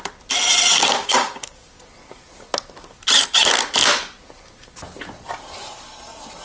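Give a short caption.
Cordless power driver running on the motorcycle's front wheel fasteners.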